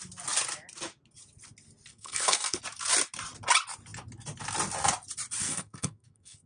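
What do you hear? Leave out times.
Polystyrene foam packing scraping and plastic wrap rustling and tearing as a wrapped metal machine part is pulled out of its foam cavity, in two spells.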